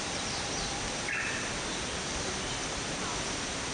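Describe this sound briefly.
Forest ambience under a steady, even hiss, with songbirds singing.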